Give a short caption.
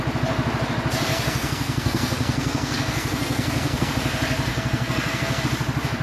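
Engine-driven homemade circular saw running steadily.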